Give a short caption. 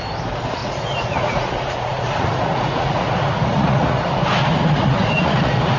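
Eizan Electric Railway 800 series electric train approaching on the rails, its rumble growing steadily louder.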